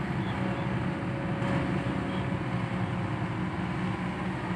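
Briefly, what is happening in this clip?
Kobelco SK200-8 Super XM excavator's diesel engine running steadily.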